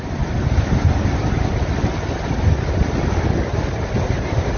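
Shallow mountain stream running over rocks: a steady rushing with a low rumble underneath.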